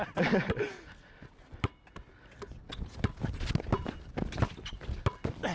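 Basketball bouncing on a hard court in a dribble, sharp irregular bounces mixed with the scuff of sneaker footsteps as a player drives.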